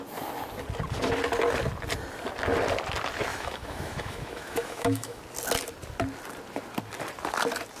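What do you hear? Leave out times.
A log being dragged by hand with a log hook over gravel and sawdust: irregular scraping and crunching, with footsteps and scattered knocks of wood.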